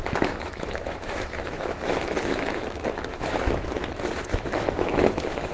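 Thin vinyl of a Solar Sun Ring pool disc crinkling and rustling in irregular crackles as hands scrunch it. The scrunching forces trapped air through the inner channels to separate plastic layers that are stuck together.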